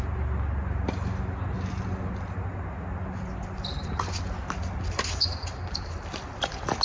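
Tennis rally on a hard court: faint racket hits and ball bounces from the far end, then a louder, sharp racket strike on the return near the end. Short high squeaks of sneakers on the court come with several of the hits.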